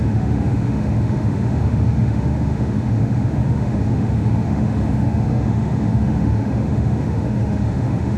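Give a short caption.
Truck engine running at a steady cruise with tyre and road noise, heard from inside the cab as a steady low drone.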